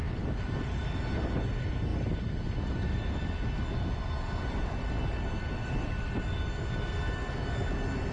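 Steady jet aircraft noise on an airport apron: a low rumble with several steady high whining tones over it.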